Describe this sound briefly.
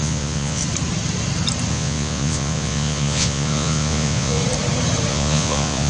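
Steady low rumble of outdoor background noise, with a few faint sharp ticks.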